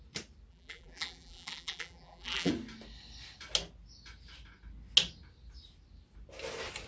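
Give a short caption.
Small metallic clicks and scrapes as a spring-puller hook stretches an exhaust tension spring onto the hooks of a stainless 4-into-1 exhaust joint.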